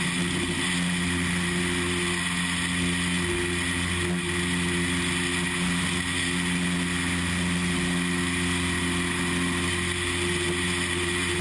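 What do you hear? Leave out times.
Light single-engine propeller aircraft's engine and propeller at climb power just after take-off, a steady loud drone.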